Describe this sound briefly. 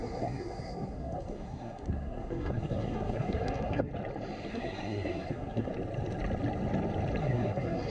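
Scuba diver breathing through a regulator underwater.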